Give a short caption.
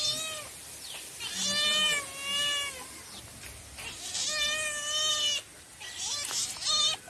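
Domestic grey cat meowing repeatedly.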